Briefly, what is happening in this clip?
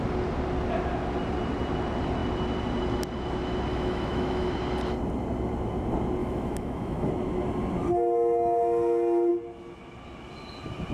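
Long Island Rail Road Kawasaki M9 electric train departing the platform. A steady hum first.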